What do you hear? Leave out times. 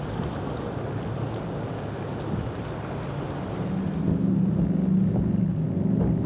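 Powerboat engines running hard through rough inlet waves.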